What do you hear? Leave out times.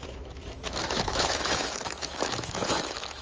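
Paper food wrapper being crumpled and crinkled.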